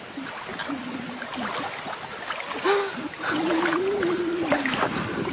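Shallow water splashing as a pug's paws paddle in it, with a few sharper splashes in the second half. A wavering, held voice sounds twice, briefly about half a second in and longer from about two and a half seconds in.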